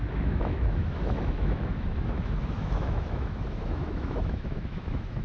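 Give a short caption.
Wind buffeting the microphone, with sea water washing against the rocks of a jetty.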